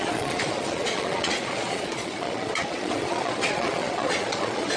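A flat scoop working soft bean curd out of a large stainless-steel pot into a bowl, with a few sharp clicks and scrapes of the scoop and bowl against the pot, over a steady background noise.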